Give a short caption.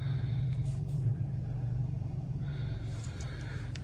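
Indoor room tone with a steady low hum, several soft breaths from the person filming, and a few light handling clicks.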